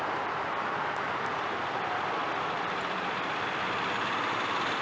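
Road traffic: cars and a small truck driving along the road toward the microphone, a steady hum of engines and tyres that grows gradually louder toward the end.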